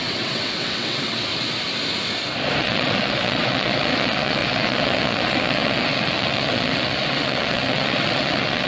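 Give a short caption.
Eurocopter EC135 police helicopter running on the ground, its twin turbines and rotor turning steadily.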